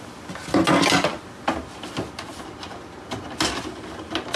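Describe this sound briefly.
Scattered plastic clicks and knocks as the side panels of an Epson SureColor P600 printer's plastic shell are worked loose and the printer is handled.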